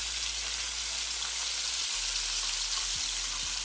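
Whole fish deep-frying in oil in an electric pan turned up to its highest, 400 degrees: a steady, dense sizzle, with a low hum underneath.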